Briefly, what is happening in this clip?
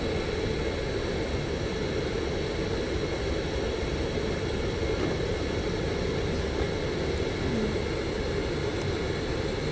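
Steady engine and road noise of a moving bus, heard from inside its cabin.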